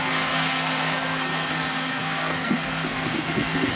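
Electric heat gun blowing steadily: an even fan-like hiss over a low hum, warming freshly brushed epoxy to soften it and lift out bubbles. A few faint light taps from about two and a half seconds in.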